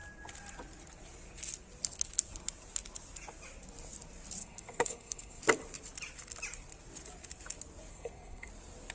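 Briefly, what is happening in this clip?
A cat crunching dry kibble from a plate, a run of short sharp clicks.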